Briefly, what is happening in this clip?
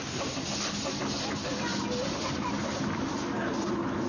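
Small 15-inch gauge steam tank locomotive puffing as it approaches.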